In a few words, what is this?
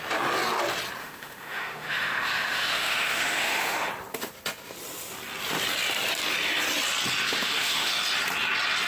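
spray foam can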